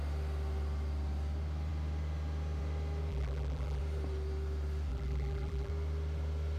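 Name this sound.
skid steer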